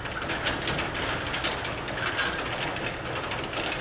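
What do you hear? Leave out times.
Motorized roll-up steel shutter door rising, its motor running steadily while the metal slats rattle and clatter as they wind up.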